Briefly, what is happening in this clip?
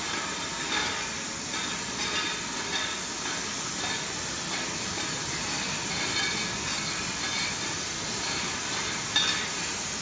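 Gas burner flames hissing steadily on a glass beaker making machine, over the machine's irregular light clicks and clinks of metal and glass, with a few louder knocks.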